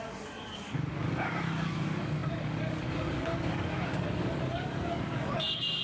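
A motor vehicle engine starts up abruptly about half a second in and runs steadily, with voices over it. Near the end it gives way to a brief high beep.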